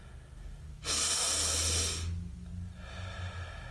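A man doing a yoga 'power breath': one loud, forceful rush of breath about a second in, fading away over about a second, with fainter breaths before and after it.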